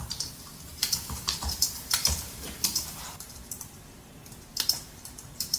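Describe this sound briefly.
Typing on a computer keyboard.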